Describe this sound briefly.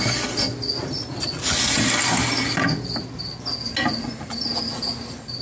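A cricket chirping in quick, regular pulses throughout, over a low steady hum.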